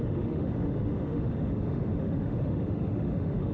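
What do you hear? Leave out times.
Steady jet-engine and airflow noise inside the cabin of an Airbus A320-family airliner on its landing approach, with a faint steady hum.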